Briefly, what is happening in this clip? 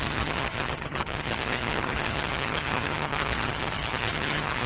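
Strong wind buffeting the microphone on a sailing yacht's deck, with the rush of the hull through rough sea beneath it. It is a steady, loud, even noise with no pauses.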